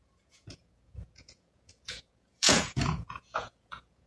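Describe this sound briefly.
Hands handling and tapping the plastic bottom case of an Asus laptop: a string of short clicks, taps and scrapes.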